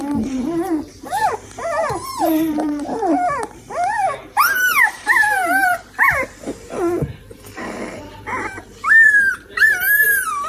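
Samoyed puppies whining and squealing: many short cries that rise and fall in pitch, overlapping one another, with a few longer, higher whines near the end.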